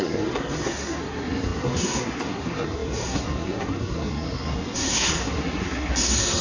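New York City 6 subway train rolling past at close range on an elevated line, its wheels giving a steady rumble. Several short, high hissing bursts come over it about once a second, the longest a little past halfway.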